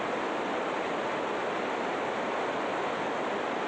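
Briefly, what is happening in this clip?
A steady, unchanging rushing noise with no distinct events in it.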